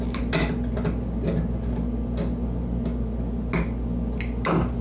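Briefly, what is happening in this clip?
Linesman pliers and copper wires clicking and clacking as neutral wires are twisted together for a wire nut: about five sharp, scattered clicks over a steady low hum.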